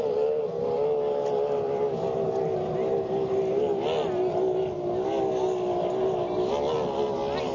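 Formula 1 racing powerboat's Mercury V6 two-stroke outboard running flat out, a sustained high engine note heard from a distance, holding steady with small wavers in pitch and a brief wobble about halfway through.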